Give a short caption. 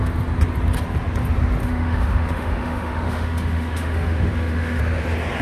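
Road traffic on a residential street.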